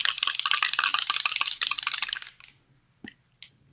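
A small spray bottle of Distress Mica Stain shaken hard, its contents rattling in a fast, even run of clicks. The shaking stops about two and a half seconds in, followed by a couple of faint clicks near the end.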